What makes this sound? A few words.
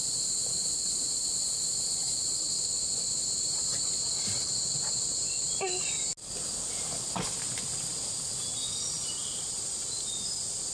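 insects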